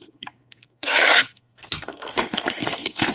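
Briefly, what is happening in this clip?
Hands tearing and crinkling trading-card box packaging.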